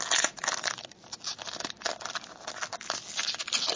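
A foil trading-card pack being torn open and crinkled by hand: a dense run of irregular, crackly rustling.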